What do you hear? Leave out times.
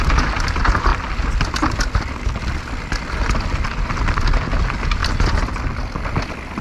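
Downhill mountain bike rolling fast over a rocky, gravelly trail: tyres crunching over loose stones, with constant clicks and rattles from the bike over the bumps.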